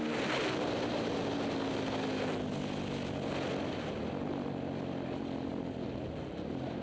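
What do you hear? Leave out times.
Honda CRF450 four-stroke single-cylinder dirt bike engine running under load as it is ridden across sand. The revs keep rising and falling.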